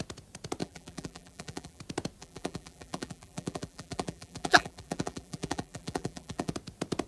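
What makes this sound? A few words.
horse hooves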